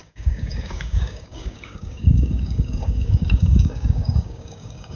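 Steak sizzling in a lidded cast iron pan over a small twig-burning wood stove, with a few faint crackles about one and a half seconds in. An uneven low rumble runs underneath and is the loudest sound.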